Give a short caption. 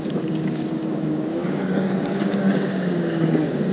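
A boat motor running steadily, a hum whose pitch dips and rises slowly, with a few faint ticks from hands handling the bait.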